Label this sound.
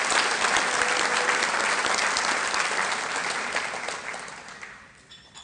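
audience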